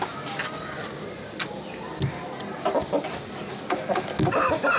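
Aseel chickens clucking in short bursts, a few about three seconds in and a run near the end, with a few sharp clicks between them.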